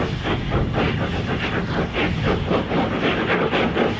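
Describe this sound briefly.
Lancashire & Yorkshire 0-6-0 saddle tank steam locomotive hauling a passenger train past.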